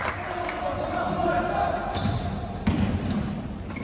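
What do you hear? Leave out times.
A basketball being dribbled and bounced on a wooden court during play, repeated thuds echoing in a large sports hall, with players' voices calling out over them.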